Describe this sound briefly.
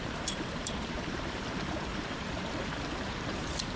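Steady rush of flowing water, with a few light clicks and knocks scattered through it.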